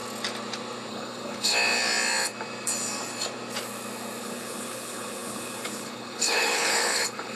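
Surface grinder running, its spindle motor giving a steady hum while the table traverses, with the abrasive wheel grinding across hardened steel files in two louder passes, about one and a half seconds in and again near the end.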